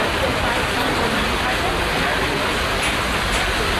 Michaelkirchplatz, Engelbecken - Cafe, Springbrunnen / fountains
busy cafe, sound of fountains
Berlin, Germany, August 2009